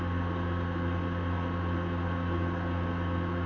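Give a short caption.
Steady electrical hum with a few fixed tones above it over faint hiss.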